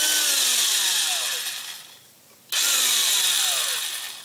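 Porter-Cable 840 9.6-volt cordless drill, running on an 11.1-volt lithium polymer RC battery, spun up twice in high gear with no load. Each short run is a high whine that falls in pitch as the motor coasts down after the trigger is let go, with a brief pause between the two.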